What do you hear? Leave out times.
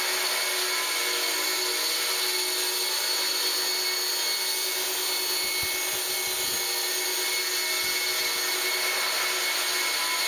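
Electric 450-size RC helicopter in a scale Huey fuselage hovering: a steady whine from the motor and gears, over the rush of the rotor.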